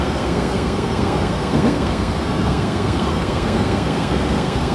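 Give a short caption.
Tobu 20400 series electric train running, heard inside the passenger car.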